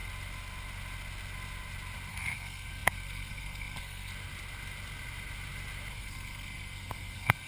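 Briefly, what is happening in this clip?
Single-engine piston airplane's engine and propeller droning steadily, heard inside the cabin.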